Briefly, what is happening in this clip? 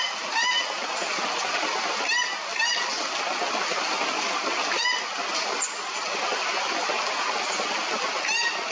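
Plate-billed mountain-toucan calling.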